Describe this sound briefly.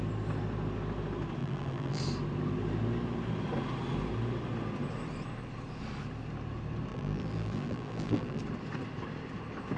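Ford Bronco's engine running at low revs as it crawls slowly over a rocky trail, with scattered short knocks and clicks throughout.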